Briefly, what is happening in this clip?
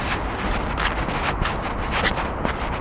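Footsteps on pavement and the rustle and rubbing of a hand-held phone while walking, irregular scuffs over a low steady rumble.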